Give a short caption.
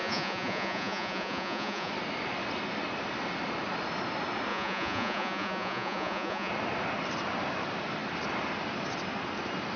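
Boeing 737 jet airliner rolling out on the runway just after touchdown, its engines making a steady rushing noise heard from across the airfield.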